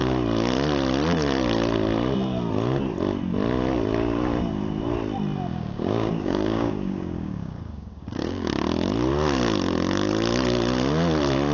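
Motocross bike's engine heard up close from its onboard camera, revving hard and repeatedly rising and falling in pitch with the throttle. About two-thirds of the way through the throttle closes briefly and the engine drops away before revving back up.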